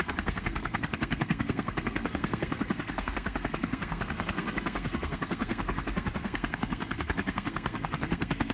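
Helicopter rotor blades beating in a fast, even rhythm as the helicopter flies. The sound cuts in and out abruptly.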